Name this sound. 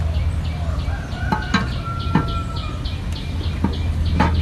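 clay urn lid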